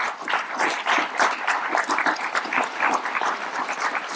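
An audience applauding: many people clapping at once, steadily.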